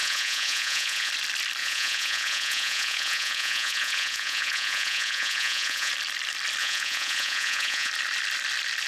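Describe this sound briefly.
Chicken head and neck deep-frying in hot oil in a small rectangular pan: a steady, continuous sizzle of bubbling oil.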